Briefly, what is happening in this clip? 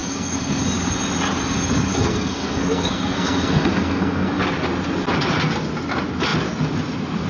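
Crawler excavators, one a Hyundai, demolishing damaged buildings: engines running under a continuous clatter and crash of falling concrete, metal and debris.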